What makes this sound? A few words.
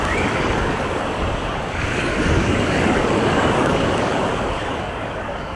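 ocean waves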